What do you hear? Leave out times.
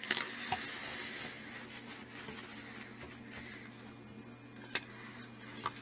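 Hands handling and turning over a circuit board on a textured mat: rubbing and scraping, with a few sharp clicks.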